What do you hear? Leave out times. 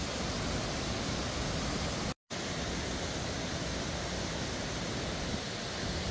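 Water cascading down a concrete stepped dam spillway: a steady, heavy rush of falling water.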